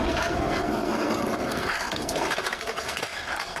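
Stunt scooter's small hard wheels rolling over rough asphalt, followed from about halfway by a quick run of clattering knocks as the scooter and rider come down on the road in a whip trick that is nearly landed.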